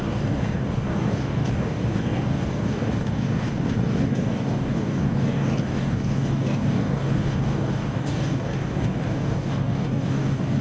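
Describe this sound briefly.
Steady low hum of a ferry's engines and onboard machinery, heard from inside a passenger lounge.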